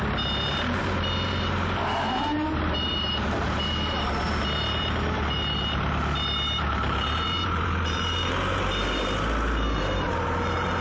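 Hangcha forklift reversing, its back-up alarm beeping just under twice a second over the steady low running of its engine.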